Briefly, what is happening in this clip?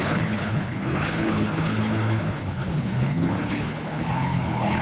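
The 2024 Corvette E-Ray's 6.2-litre LT2 small-block V8 revving hard while the car spins donuts on snow, its pitch rising and falling over and over.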